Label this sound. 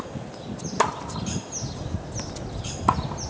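tennis racket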